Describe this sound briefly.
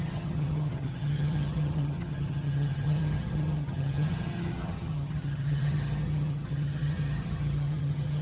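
1986 Jaguar XJS C engine running just after a cold start.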